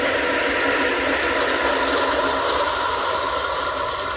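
G-scale model freight train, an NS electric locomotive hauling a long rake of hopper wagons, running along garden track: a steady running noise of wheels on the rails and the drive's whir, slowly fading near the end as the train moves away.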